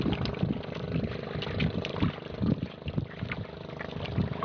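A small fishing boat's engine running steadily, under irregular low thuds and splashing as a wet fishing net is hauled in over the side.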